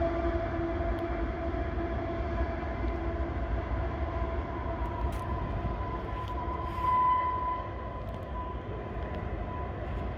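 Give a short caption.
Canadian Pacific freight train led by GE diesel locomotives rumbling steadily across the valley.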